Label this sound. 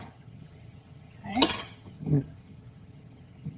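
spoon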